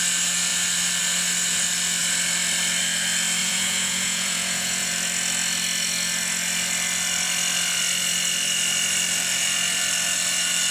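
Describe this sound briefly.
CNC wood turning lathe cutting a spinning wooden blank: a steady machine whine with several high tones over a constant low hum, and the hiss of the cutter on the wood.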